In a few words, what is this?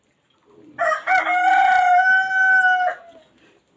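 rooster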